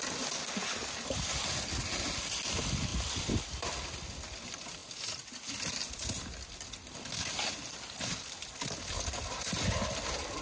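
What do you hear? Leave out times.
African elephant feeding, its trunk tearing and pulling up dry grass and brush: irregular rustling and crackling with a few sharp snaps of dry stems and twigs.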